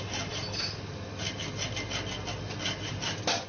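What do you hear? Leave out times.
Metal lathe running with a steady motor hum while cutting and drilling a steel rod, with scraping and metallic clinks.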